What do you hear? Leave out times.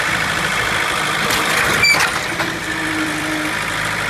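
Tractor engine running steadily while plowing snow with a front loader blade.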